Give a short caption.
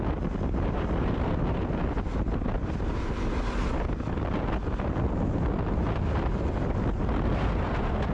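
Wind rushing steadily over the microphone of a moving vehicle, with the vehicle's road and engine noise underneath.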